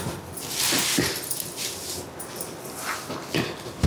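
Kalamkari-printed saree fabric rustling and swishing as it is lifted and flipped over, loudest about a second in, with a couple of soft knocks.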